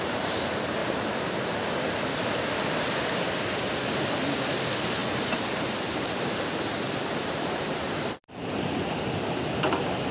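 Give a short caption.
Fast-flowing river rushing over boulders, a steady, even rush of water.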